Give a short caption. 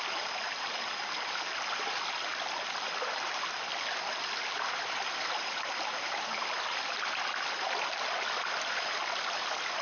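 Shallow forest stream flowing and trickling, with many small splashes.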